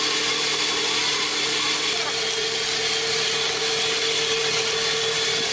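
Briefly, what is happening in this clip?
Electric wood lathe running with a steady hum as a rosewood bowl spins and is sanded by hand.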